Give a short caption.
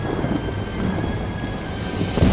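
Thunderstorm.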